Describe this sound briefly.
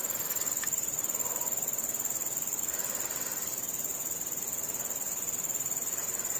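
A steady, high-pitched chorus of insects, crickets or cicadas, shrilling without a break.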